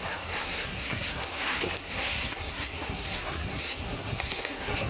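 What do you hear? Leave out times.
Wind buffeting the microphone in a steady low rumble, with water sloshing and splashing as someone wades through shallow floodwater.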